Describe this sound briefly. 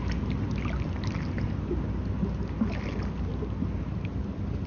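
Small waves lapping and splashing over stones.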